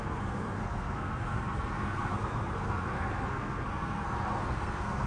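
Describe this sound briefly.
Steady low rumble of road and wind noise inside a car's cabin while driving at highway speed.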